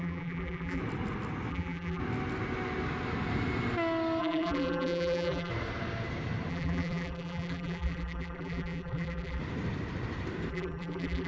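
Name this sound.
freight train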